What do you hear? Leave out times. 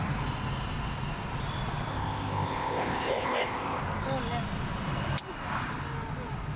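Steady road and engine noise inside a moving car's cabin.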